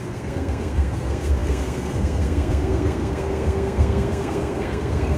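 Pedestrian-street ambience with a low, fluctuating rumble of wind on the microphone and passers-by talking. A faint steady hum enters about halfway.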